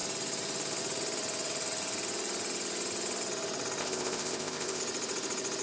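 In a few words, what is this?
steam engine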